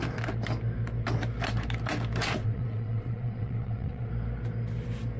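Plastic toy packaging clicking and crackling as an action figure is pulled free of it: a dense run of sharp clicks for about two and a half seconds, then a few scattered ones, over a low steady hum.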